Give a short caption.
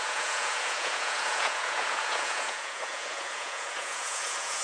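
Steady hiss of traffic tyres on a wet, slushy highway, with a faint steady hum underneath.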